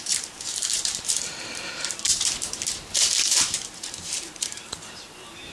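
A trading-card pack wrapper being torn open and crinkled by hand, in an irregular run of crackling rustles that is loudest about two-thirds of the way in.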